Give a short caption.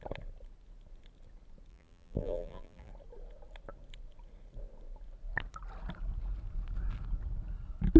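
Muffled underwater sound picked up through a camera housing: scattered clicks and knocks as a gloved hand works the seabed.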